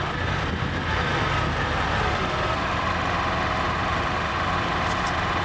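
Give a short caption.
David Brown Selectamatic tractor's engine running steadily as it carries a log on its front-end loader.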